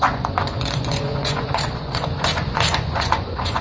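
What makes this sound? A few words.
ratchet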